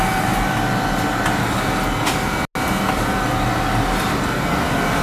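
Steady hum and hiss, with a few faint ticks. The sound cuts out for an instant a little before the middle.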